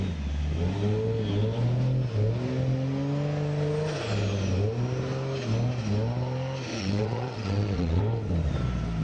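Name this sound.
SUV engine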